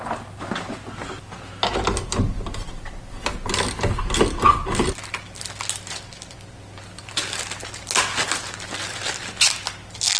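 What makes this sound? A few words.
plastic packaging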